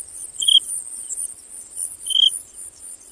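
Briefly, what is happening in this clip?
Crickets giving a faint, steady high-pitched trill.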